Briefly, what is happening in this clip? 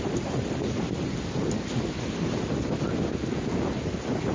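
Wind buffeting the microphone in a steady, gusty rush, with footsteps on a concrete pier walkway.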